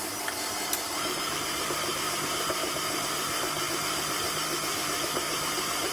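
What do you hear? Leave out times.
Electric stand mixer running steadily, its flat beater churning thick cream cheese batter in a stainless steel bowl.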